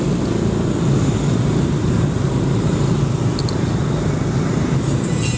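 Motorcycle engine running at a steady cruise with road and wind rumble, heard from the pillion seat.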